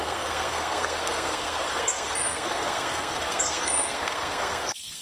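Creek water running over shallows, a steady rushing noise that stops abruptly near the end. Two short high chirps sound over it, about two and three and a half seconds in.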